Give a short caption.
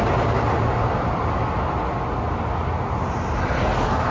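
Highway traffic passing close by.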